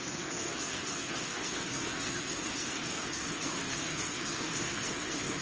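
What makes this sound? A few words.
insect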